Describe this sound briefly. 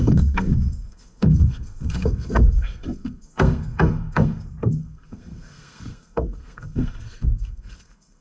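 Wall framing of green, freshly milled pine being put together.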